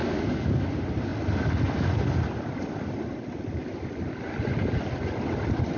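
Wind buffeting the microphone in uneven gusts, over the wash of sea waves against jetty rocks.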